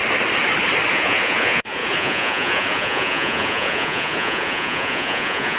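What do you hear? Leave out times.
Waterfall pouring over rock: a loud, steady rush of falling water.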